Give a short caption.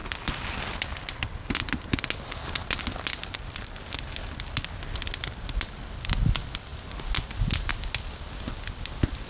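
Newly lit campfire of split kindling crackling.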